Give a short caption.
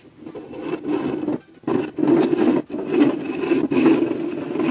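Hand saw cutting through a clamped wooden plank.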